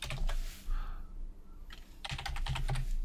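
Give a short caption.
Typing on a computer keyboard: several short runs of quick keystrokes with pauses between them.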